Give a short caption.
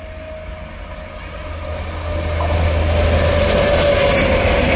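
WAP7 electric locomotive hauling an LHB-coach express passing at high speed.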